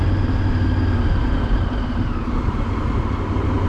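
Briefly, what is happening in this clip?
A motorcycle engine runs steadily at road speed, heard from the rider's own bike.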